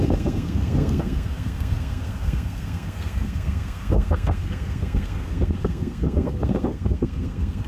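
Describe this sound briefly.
Wind buffeting the microphone.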